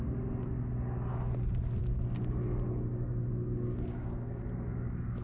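A steady low engine drone with an even hum, such as an idling rail vehicle or machine, with a few soft crunches of footsteps on gravel track ballast.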